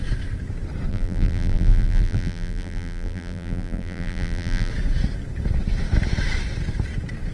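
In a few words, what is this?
skis on snow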